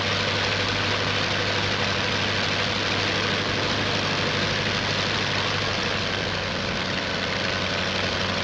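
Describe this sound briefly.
Piston engine of a propeller biplane running steadily, a constant low drone under a loud hiss.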